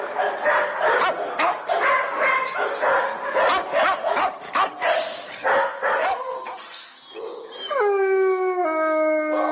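Many kennelled dogs barking at once in a dense, overlapping din; near the end one dog gives a single long howl of about two seconds that slides down in pitch.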